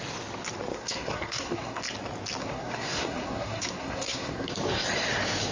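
Close-up mouth sounds of a person chewing food: irregular wet clicks and smacks a few times a second, with a louder breathy rush near the end.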